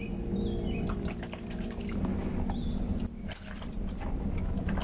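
Liquid sloshing and splashing as a plastic measuring jug is dipped and swished through a basin of mashed noni fruit mixture, a gloved hand scooping the liquid through the jug to rinse the molasses out. Small clicks and splashes run all through it.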